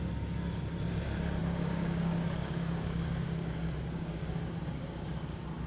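A motor vehicle's engine running steadily with a low hum under road noise.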